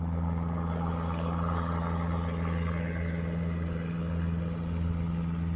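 Robinson R22 Beta helicopter flying away at a distance, its rotors and piston engine making a steady low drone, with a higher rushing note that swells about one and a half seconds in and then fades.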